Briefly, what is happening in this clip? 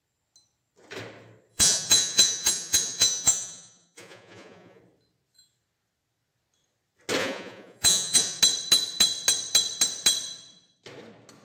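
Hammer striking a steel plate laid over a copper or brass ring on an anvil, flattening the ring.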